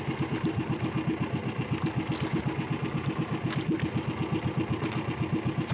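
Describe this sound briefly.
Small engine of a motorized outrigger boat running steadily at a constant speed while trolling.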